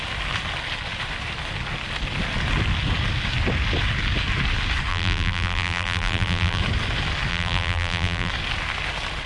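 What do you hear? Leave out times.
Wind buffeting the microphone: a heavy, uneven low rumble over a steady rushing hiss.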